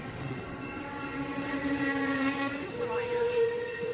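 Amtrak Superliner passenger cars rolling slowly past the platform, their brakes squealing in steady tones as the train slows to a stop. About three seconds in, the squeal changes to a single higher pitch.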